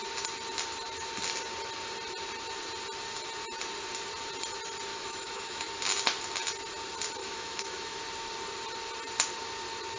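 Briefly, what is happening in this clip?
TIG welder tacking thin steel tubing at low amperage.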